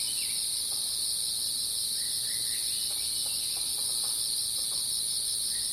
華龍巷, 魚池鄉 Nantou County - Insect and Bird sounds
Insect sounds, Cicada sounds, Bird sounds
Zoom H2n MS+XY
Nantou County, Yuchi Township, 華龍巷43號, 8 June 2016, ~07:00